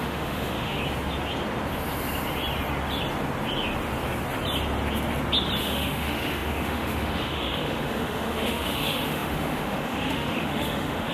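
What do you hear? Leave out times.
Birds chirping, many short high chirps scattered over a steady outdoor background noise.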